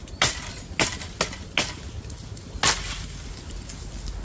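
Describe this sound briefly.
A large L6 steel camp chopper knife chopping through vines and brush to clear a path.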